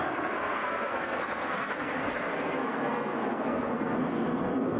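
Jet noise from a nine-ship formation of Red Arrows BAe Hawk jets flying past: a steady rushing sound that drops lower in pitch as they go by.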